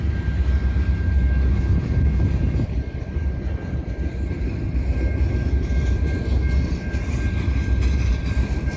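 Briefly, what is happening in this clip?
Canadian National freight train passing at speed.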